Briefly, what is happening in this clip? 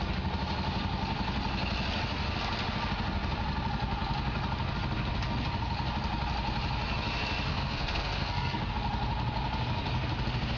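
An engine running steadily at an even speed, its pulsing unbroken and unchanging in level.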